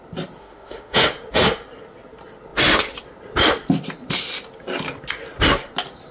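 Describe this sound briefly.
Hands handling a rubbery mesh non-slip mat and a phone on a wooden tabletop.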